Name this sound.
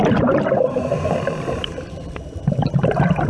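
underwater bubbles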